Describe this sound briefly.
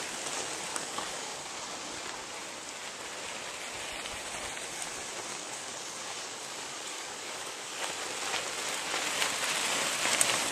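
Knobby mountain-bike tyres of a steady stream of riders crackling and hissing over a gravel road, swelling as groups pass close.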